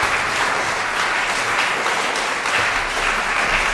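Audience applauding, a dense steady clapping that holds at an even level.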